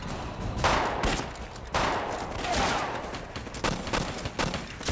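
Rapid rifle fire in a war-film battle: a volley of many overlapping shots, the loudest reports coming about one second and two seconds in.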